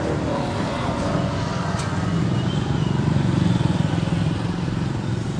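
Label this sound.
engine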